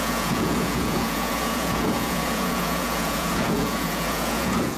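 Mr. Heater forced-air diesel heater running: steady fan and burner noise with a faint high whine and low hum, dying away near the end. The heater keeps sputtering on and off and smoking, a sign it isn't burning right.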